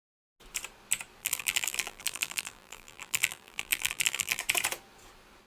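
Typing on a computer keyboard: a fast, uneven run of keystroke clicks. The sound drops out completely for a moment just after the start.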